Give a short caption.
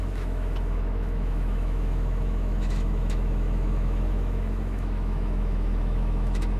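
New Holland T7060 tractor engine running steadily, heard inside the cab.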